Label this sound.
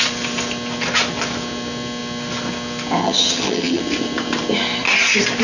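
paper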